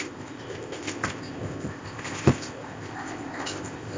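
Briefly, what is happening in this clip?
A plastic courier mailer bag being handled and cut open, rustling and crinkling with scattered sharp clicks. The crinkling grows louder and busier in the latter part as a garment in a clear plastic cover is pulled out. A faint steady hum sits underneath.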